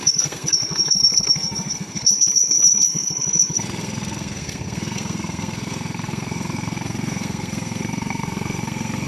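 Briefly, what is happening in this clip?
Small motorcycle engine running steadily while riding a rough dirt road, its pitch rising and falling with the throttle.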